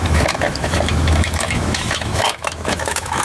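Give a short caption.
Electrical wires being fed and pushed through the drilled holes into a GE 40-amp outdoor smart switch box, with the box being worked by hand: a dense run of scrapes, clicks and knocks.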